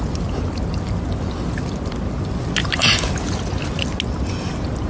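A hand sloshing and groping in shallow muddy water, digging in the mud for an eel, with one short louder splash about three seconds in, over a steady low rumble.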